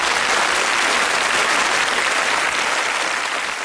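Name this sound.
applause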